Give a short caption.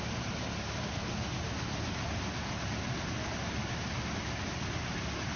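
Water pouring from the millrace chute onto the turning horizontal water wheel (kvernkall) of a small Norwegian watermill: a loud, steady rush of falling water over a low rumble.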